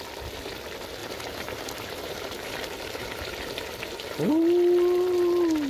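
A pot of chicken with lemongrass and chilies sizzling and bubbling on the heat, a steady hiss. Near the end a louder long held tone cuts across it, sliding up at the start and falling away as it stops.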